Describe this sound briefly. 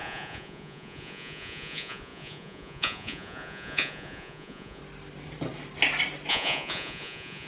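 Knife and fork clinking and scraping against ceramic plates as raw beef is cut into cubes: irregular sharp clicks with a few short scrapes, over a steady low hum.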